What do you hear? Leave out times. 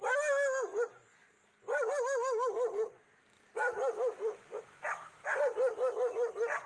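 A dog barking aggressively in rapid volleys, burst after burst with short pauses between.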